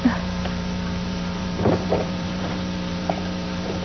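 Steady low electrical mains hum in the soundtrack, with a few faint, brief sounds about two seconds in.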